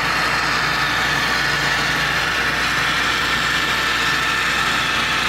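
HO scale model diesel locomotives running, with a steady faint engine drone from their sound decoders and the rolling of the train on the track.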